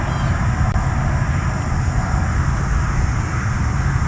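Steady low rumble with a light hiss, typical of wind buffeting the camera microphone as a pedal kayak moves over open water.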